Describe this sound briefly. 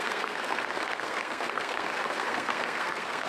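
Audience applauding steadily: many people clapping at the close of a speech.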